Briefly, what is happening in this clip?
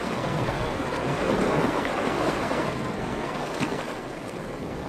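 Ocean surf.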